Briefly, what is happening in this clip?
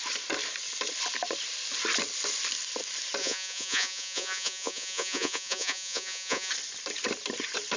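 Pieces of meat sizzling as they fry in a black iron pot, with a steady hiss.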